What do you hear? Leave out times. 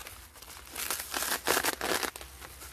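Plastic bubble wrap crinkling and rustling as it is pulled open and unwrapped, in several irregular bursts.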